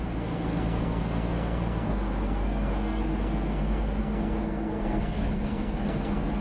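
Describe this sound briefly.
Scania N230UD double-decker bus's five-cylinder engine and ZF automatic gearbox running under way, heard from inside the passenger saloon. The engine note steps up and down several times as the bus changes speed.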